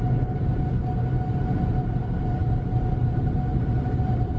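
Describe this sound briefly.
Boeing 787-9's Rolls-Royce Trent 1000 turbofan engines heard from inside the cabin, spooling up to takeoff thrust.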